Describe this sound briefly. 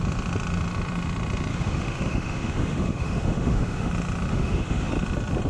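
Steady engine drone and road noise of a vehicle driving along a highway.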